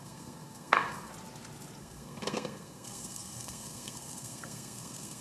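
Wooden spoon stirring a mushroom, pasta-water and Parmesan sauce in a stainless steel sauté pan, with a faint sizzle from the pan. One sharp clink about half a second in and a softer scrape a little later.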